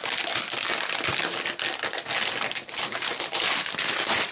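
Foil-lined paper wrapper being crumpled and pulled open by hand: a dense, irregular run of crinkling crackles.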